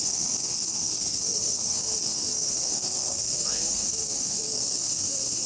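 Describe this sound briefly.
Steady, high-pitched drone of a chorus of summer cicadas.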